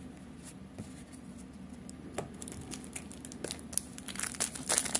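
Foil wrapper of a Magic: The Gathering booster pack crinkling as it is handled, growing busier over the last two or three seconds, after a few light clicks at the start.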